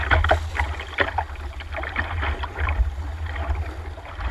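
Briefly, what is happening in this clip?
Kayak paddle strokes splashing and dripping on calm river water.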